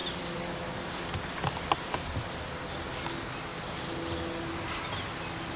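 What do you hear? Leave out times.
Outdoor background of faint, scattered bird chirps over a steady low hum and hiss.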